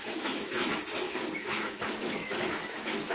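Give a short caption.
Young calves moving about on a cowshed floor.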